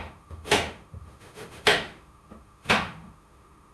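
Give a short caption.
Knife chopping onion on a cutting board.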